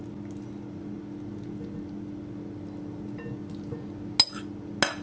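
Metal spoon scraping salad out of one glass bowl into another, with two sharp clinks of the spoon against the glass about half a second apart near the end. A steady low hum runs underneath.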